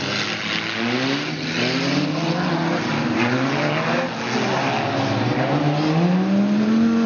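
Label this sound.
race car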